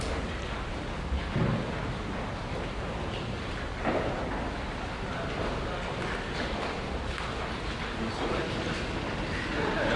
In der Stadtbibliothek. Der Klang von Bücherwagen und elektronischen Registriergeräten, Stimmen und Schritten in der ansonsten gedämpften Grundatmosphäre.
Inside the city library.
Projekt - Stadtklang//: Hörorte - topographic field recordings and social ambiences